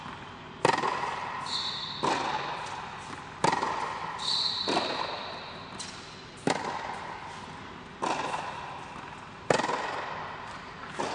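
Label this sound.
tennis ball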